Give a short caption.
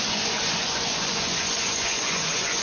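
Washing machine filling with water, a steady rush of running water.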